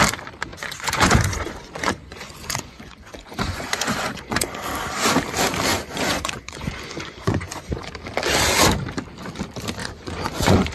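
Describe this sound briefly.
Handling noises of a plastic jerrycan and plastic bag: the bag rustling and crinkling, with irregular bumps and knocks as the hollow can is shifted against the wooden frame, a few of them loud.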